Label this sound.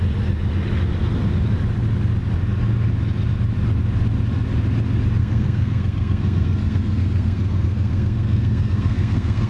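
diesel locomotive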